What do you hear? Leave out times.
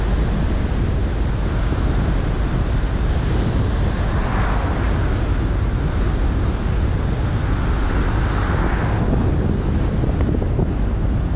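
Steady wind and road noise of a car driving at speed, picked up by a microphone mounted on the car, heaviest in the low end.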